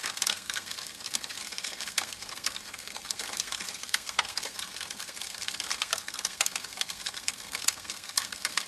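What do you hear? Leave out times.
Wood bonfire burning: a dense, continuous crackle with many sharp pops scattered throughout.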